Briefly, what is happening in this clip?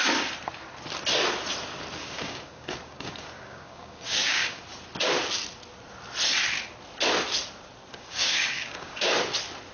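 Scoopfuls of grain feed being dug out of a sack and poured into plastic buckets.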